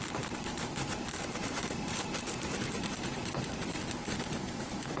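Ballpoint pen scratching across notebook paper in quick, short, irregular strokes while outlining a drawing.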